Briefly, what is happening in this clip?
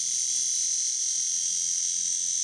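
Pancake-type electric motor running, its flat rotor disc spinning with a steady buzzing whir over a high hiss.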